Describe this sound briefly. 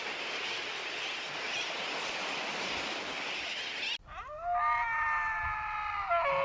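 A tern colony calling: many birds at once in a dense, steady chatter.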